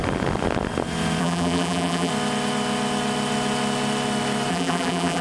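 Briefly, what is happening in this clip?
Camera drone's electric motors and propellers whining steadily in a chord of several tones.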